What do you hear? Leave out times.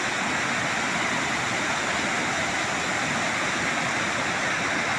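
Steady rushing of a waterfall and its rapids pouring over rocks.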